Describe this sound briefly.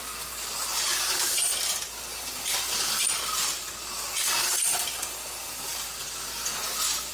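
An Aurora slot car running laps on a small oval track.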